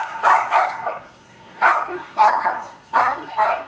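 A dog barking repeatedly, the barks coming in quick pairs with short pauses between them.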